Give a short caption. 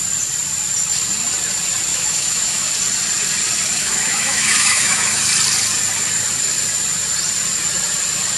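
A steady low mechanical hum, like an engine idling, runs under a thin steady high-pitched whine.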